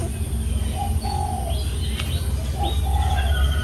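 Birds chirping in the background, with short soft cooing calls about every two seconds over a steady low hum.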